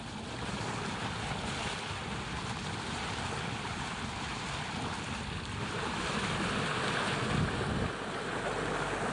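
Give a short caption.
Water rushing and splashing as a sailboat's bow cuts through the sea, with wind buffeting the microphone.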